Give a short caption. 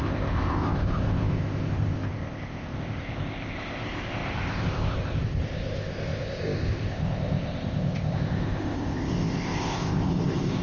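Road traffic: motor vehicle engines running steadily.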